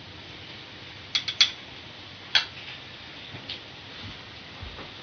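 Light clinks of a spoon and a small ceramic dish on a stone countertop: three quick clicks about a second in, one more a second later, then a couple of fainter ticks.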